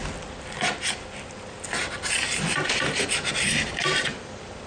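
Steak knife sawing through a seared sirloin steak and scraping on a ceramic plate, with knife and fork clinking. There is a clink at the start and another about half a second in, then a run of quick rasping sawing strokes for about two and a half seconds.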